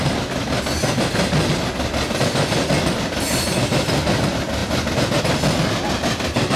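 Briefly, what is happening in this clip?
Freight train of open-top coal hopper cars rolling past close by: a steady loud rumble with the clickety-clack of wheels over rail joints, and a few brief high squeals from the wheels.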